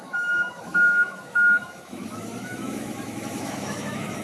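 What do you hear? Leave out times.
Wheel loader with a log grapple.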